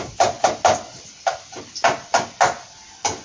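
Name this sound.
kitchen utensil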